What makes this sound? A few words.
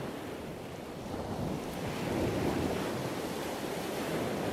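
ocean waves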